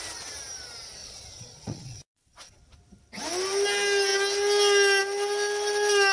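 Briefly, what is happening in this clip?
Handheld electric router flush-trimming the edge of an MDF board.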